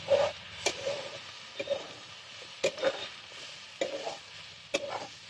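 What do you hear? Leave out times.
Potatoes and kundri (ivy gourd) sizzling in oil in a steel kadai while a metal spatula stirs them, scraping and clinking against the pan in irregular strokes.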